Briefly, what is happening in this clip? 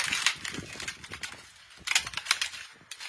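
Crisp sun-dried papad sheets crackling and crinkling as they are peeled off a plastic sheet and torn into pieces by hand: a dense, irregular run of sharp cracks.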